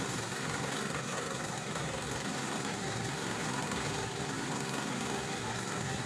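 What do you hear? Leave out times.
Small engine running steadily at an even speed, the power unit of an automated sheep dip machine at work.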